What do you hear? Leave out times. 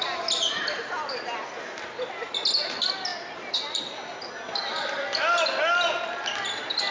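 A basketball bouncing on a hardwood gym floor, with shouting voices from players and spectators, echoing in a large hall.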